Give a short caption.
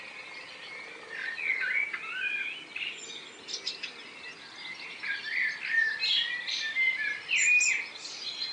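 Garden birds singing and chirping.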